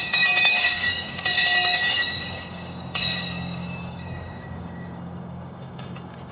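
A small hand-held bell rung with a quick run of repeated strokes. A last stroke about two and a half seconds in rings out and fades away over about two seconds.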